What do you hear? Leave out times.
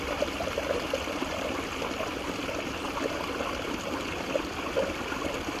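Creek water trickling and babbling steadily.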